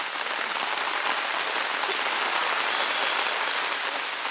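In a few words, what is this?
rain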